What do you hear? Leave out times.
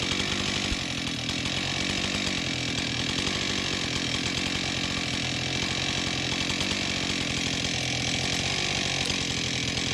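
Husqvarna 576 XP two-stroke chainsaw running at high revs, cutting wood, its engine pitch wavering slightly under load.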